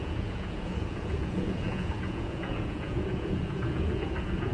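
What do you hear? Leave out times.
A train running through the railway station.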